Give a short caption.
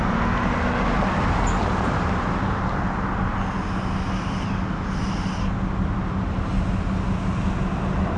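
Road traffic beside a street.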